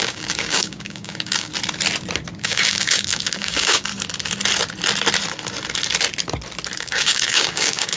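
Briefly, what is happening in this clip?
Trading-card pack wrappers being torn open and crinkled, with cards being handled: irregular rustling and crackling that comes and goes.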